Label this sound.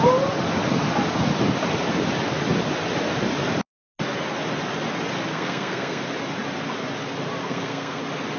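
ambient noise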